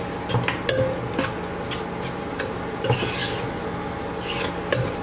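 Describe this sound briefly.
A metal spoon stirring a wet prawn mixture in a pressure cooker, with irregular clinks and scrapes against the pot, over a steady low hum.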